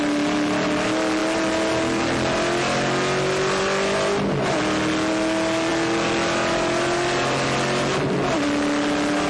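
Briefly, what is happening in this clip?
Supercharged V8 of a Shelby GT500 with long-tube headers, heard from inside the cabin, pulling hard on track: the engine pitch climbs steadily and drops back at several upshifts.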